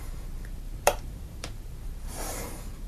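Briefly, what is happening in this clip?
Scoring stylus drawn along the groove of a scoring board through cardstock: two short scraping strokes and a few light clicks of the tool against board and paper.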